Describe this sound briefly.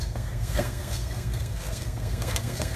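Denim jacket rustling as it is handled and pulled on, with a few light clicks.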